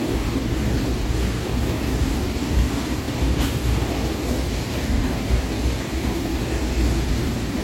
Soundscapes > Nature
Heavy rain in distance.